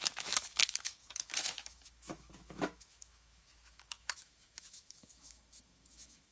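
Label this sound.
plastic bag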